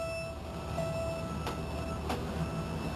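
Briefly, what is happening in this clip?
Diesel train horn sounding long held blasts with brief breaks.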